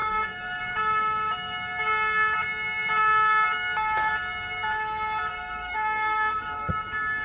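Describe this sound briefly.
French two-tone emergency vehicle sirens sounding continuously, each stepping back and forth between two pitches.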